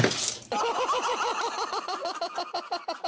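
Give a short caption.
Desk printer running and feeding a sheet out. A short loud clatter comes first.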